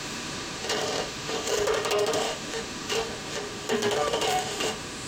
Antalieptė, Lithuania, empty beer can
empty beer can svaying in a strong wind - probably as "device" to scare out wild animals from the garden
Utenos apskritis, Lietuva